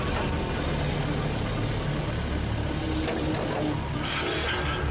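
A digger's diesel engine running with a steady low rumble, with a brief hiss a little over four seconds in.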